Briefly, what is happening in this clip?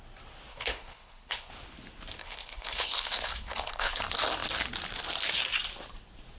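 Foil trading-card pack wrappers of Panini Select basketball packs crinkling and tearing open, in two spells.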